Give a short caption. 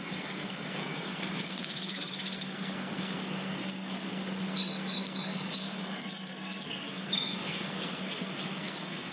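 Small songbirds chirping and calling in short bursts and brief trills, over a steady low outdoor rumble.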